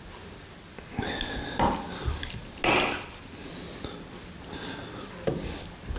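Metal kitchen tongs serving spaghetti from a saucepan into a bowl: a few light clicks and knocks of the tongs against pan and bowl, the sharpest about two and a half seconds in.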